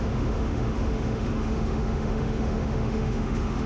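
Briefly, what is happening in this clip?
John Deere 6600 combine running steadily while harvesting soybeans, heard from inside its cab: engine and threshing machinery in a constant loud drone with a steady hum.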